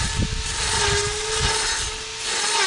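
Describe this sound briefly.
Cordless electric grass trimmer running with a steady motor whine whose pitch wavers and dips as it bogs in the grass.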